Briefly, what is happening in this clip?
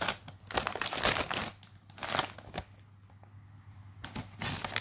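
Foil-lined plastic snack bag of Doritos tortilla chips being handled, crinkled and torn open by hand: a few light crackles.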